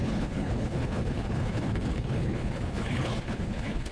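Wind buffeting the microphone: a steady, uneven low rush with no engine tone, and a brief brighter hiss about three seconds in.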